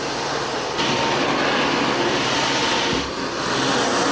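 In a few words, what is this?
vacuum cleaner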